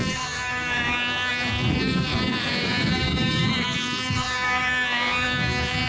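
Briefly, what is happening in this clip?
Cox Stuka control-line model's tiny two-stroke glow engine running at full speed in flight, a high buzzing whine.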